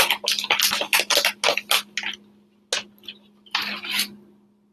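Plastic bag of shredded coconut crinkling as it is handled and scooped from. There is a quick run of crackles for about two seconds, a single click near three seconds in, and a short rustle about four seconds in.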